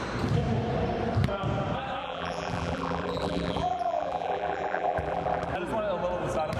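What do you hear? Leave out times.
A basketball bouncing on a hardwood gym floor, with people's voices echoing in the large hall.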